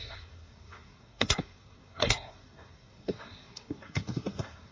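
Clicks from a computer mouse and keyboard: two sharp double clicks about a second and a half and two seconds in, then a run of lighter taps.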